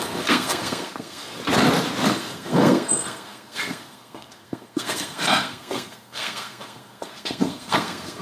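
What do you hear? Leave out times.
Insulated fabric of a Clam Jason Mitchell Elite hub-style pop-up ice shelter rustling and flapping as it is pulled up and spread, with irregular knocks and clicks as its roof poles are raised and lock into place.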